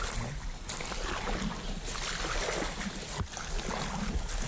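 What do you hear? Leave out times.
Wind rumbling on the microphone over the noise of a kayak on the water, with a few sharp knocks.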